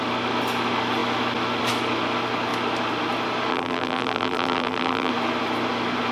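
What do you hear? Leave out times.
Axelson engine lathe running under power while the tool turns a nylon workpiece: a steady gear whine and motor hum, with a higher hiss from the cut that comes and goes.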